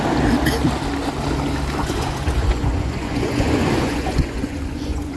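Small ocean waves washing and lapping against shoreline rocks and tide pools, with a faint low hum that comes and goes.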